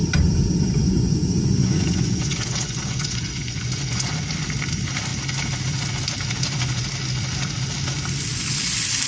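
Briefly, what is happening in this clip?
Onions and garlic sizzling and being stirred with a wooden spoon in a small cast-iron skillet on a single-burner propane canister stove.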